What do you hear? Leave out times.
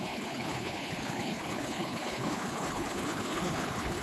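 Rocky creek cascading over stones, a steady rush of white water.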